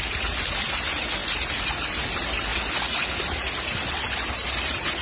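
Steady rush of running water, like a trickling stream.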